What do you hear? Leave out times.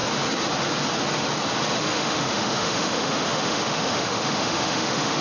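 Siklawa mountain waterfall, a steady unbroken rush of water cascading down a rocky cliff.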